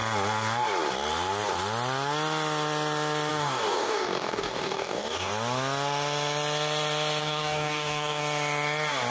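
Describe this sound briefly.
Stihl two-stroke chainsaw running at high revs as it cuts into a large tree trunk.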